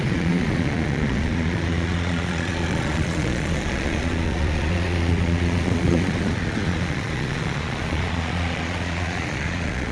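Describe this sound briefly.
LVS-86K articulated tram approaching and pulling into a stop.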